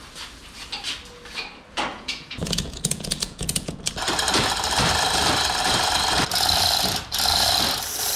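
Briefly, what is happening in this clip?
Manual chain hoist being hauled by its hand chain.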